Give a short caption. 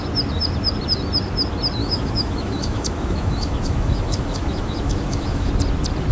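Birdsong of a male chestnut-eared bunting on its breeding grounds, with skylarks and zitting cisticolas singing behind.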